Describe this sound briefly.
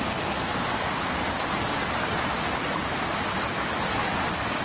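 Waterfall.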